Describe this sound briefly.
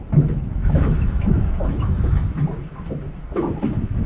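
Wind buffeting the microphone in uneven gusts, with water lapping at a small aluminium boat's hull.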